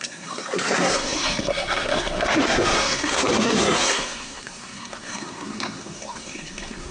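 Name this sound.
fish splashing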